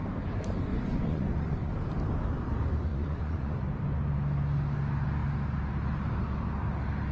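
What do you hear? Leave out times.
Steady road traffic noise.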